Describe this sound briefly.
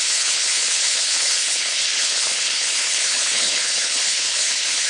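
Ground fountain firework spraying sparks with a loud, steady hiss.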